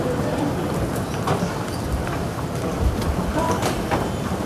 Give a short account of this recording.
waiting for a flight to Los Angeles, on a layover from Pittsburgh, after installing the Svalbard show at the Center for PostNatural History.